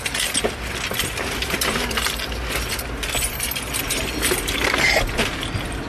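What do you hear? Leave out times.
Rustling, clicks and knocks of bags and gear being handled inside a car, over a steady low hum.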